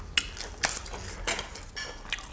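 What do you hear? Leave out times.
Close-miked eating: chewing mouthfuls of boiled pork intestines and fresh lettuce leaves, with a dense run of short, sharp crunches and bites.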